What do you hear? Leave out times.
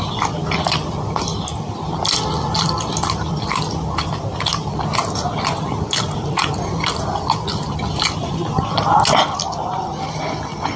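Close-miked chewing of rice and fish curry, with many short wet mouth clicks and smacks over a steady low hum.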